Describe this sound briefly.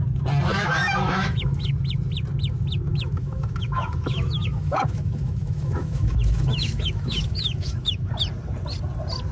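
A brood of newly hatched Muscovy ducklings peeping, many short high chirps overlapping in rapid runs, over a steady low hum.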